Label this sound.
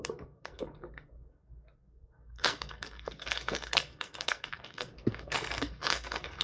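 card pack wrapper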